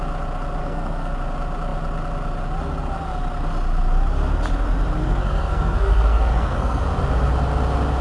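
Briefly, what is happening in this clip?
Irisbus Iveco Citelis 18 articulated bus engine idling steadily while the bus stands still.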